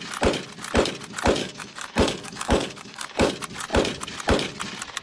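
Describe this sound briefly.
Uberti 1873 Winchester lever-action rifle fired rapidly with .357 Magnum.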